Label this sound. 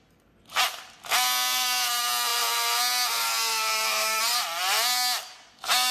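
bone saw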